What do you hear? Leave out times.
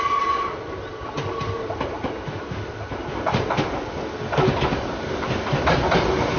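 Hakone Tozan Railway electric train running past.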